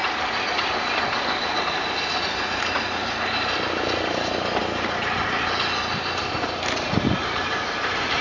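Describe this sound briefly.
Steam-hauled passenger train approaching and passing close by, growing steadily louder throughout.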